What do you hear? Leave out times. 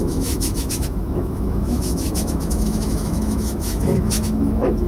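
Paintbrush bristles rubbing and scraping over a wooden mangle roller as stain is brushed on.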